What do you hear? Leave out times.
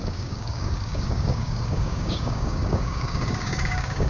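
Wind buffeting the microphone of a camera on a moving motorcycle, with engine and wet-road noise under it, riding in rain.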